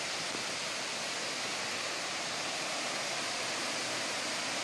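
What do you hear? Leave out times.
Water rushing over shallow, terraced cascades of a forest waterfall.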